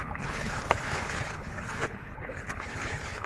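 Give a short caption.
Wet mud squelching and muddy water splashing as hands and legs work through a mud bed and pull at water hyacinth.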